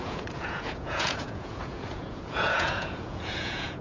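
A man breathing hard and winded from a steep uphill hike, with two audible breaths: a short one about a second in and a longer one near three seconds.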